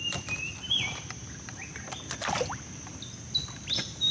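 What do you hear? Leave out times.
Birds calling from the riverbank vegetation in bouts of quick, repeated chirping phrases, over a steady high-pitched insect drone.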